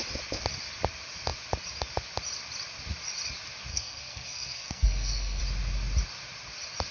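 Outdoor ambience by a small river: a steady hiss of flowing water with scattered small clicks, and a burst of low wind rumble on the microphone about five seconds in.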